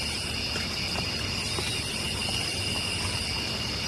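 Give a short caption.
Night insect chorus of crickets trilling steadily.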